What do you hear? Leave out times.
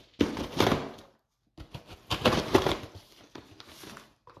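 Cardboard box being opened by hand.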